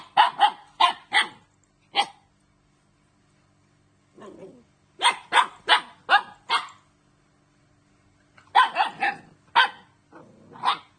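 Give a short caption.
Puppy barking in play: short, sharp barks in three quick bursts of about five or six each.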